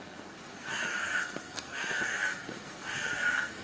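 A crow cawing three times, each harsh caw lasting about half a second, spaced about a second apart.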